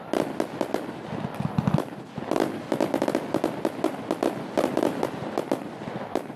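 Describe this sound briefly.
F2 consumer firework cakes firing in rapid volleys of shots and bursts.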